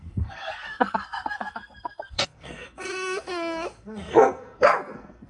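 A husky and a French bulldog vocalizing: a run of short yips and whines, then two long wavering whines about two and a half seconds in, and a couple of loud short calls about a second later.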